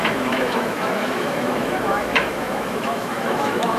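Ice clinking against a drinking glass as a drink is stirred with a straw: a few light, irregular clicks over a steady room hiss.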